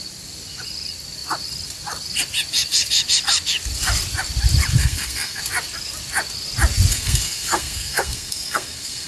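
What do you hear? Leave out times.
Insects trilling steadily in a high, pulsing drone.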